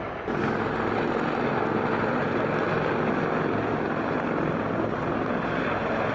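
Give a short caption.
A pair of AgustaWestland Wildcat twin-turboshaft helicopters flying past in close formation, with the rotors and turbines making a steady noise.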